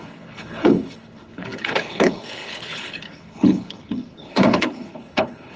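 A series of sharp knocks and clunks, about five spread over a few seconds, with a short rustling hiss between them.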